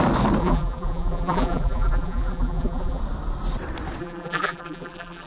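Car interior audio from a dashcam: a steady low rumble of engine and road, with two short rushes of noise in the first two seconds. About four seconds in, the sound changes abruptly to another car's recording with a similar steady rumble.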